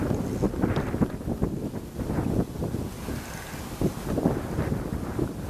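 Wind buffeting the microphone, an uneven low rumble that flutters throughout.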